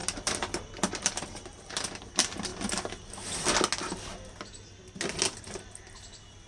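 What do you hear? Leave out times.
Beagle puppy eating dry kibble from a stainless steel bowl: irregular crunching, with clicks of kibble and teeth against the metal.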